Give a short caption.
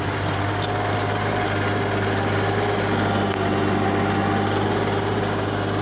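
Captain 28 HP four-wheel-drive compact tractor's Mitsubishi diesel engine running steadily under load as it pulls a mouldboard plough through soil.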